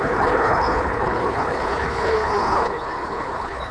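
Steady vehicle and road-traffic noise, with a faint whine that falls briefly about two seconds in; about three seconds in the sound drops abruptly to a quieter, duller rumble.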